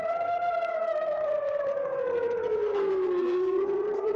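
Loud civil-defense air-raid siren wailing. Its pitch falls slowly to a low point about three seconds in, then rises again. It is a rocket-attack warning.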